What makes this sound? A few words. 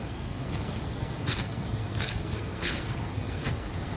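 footsteps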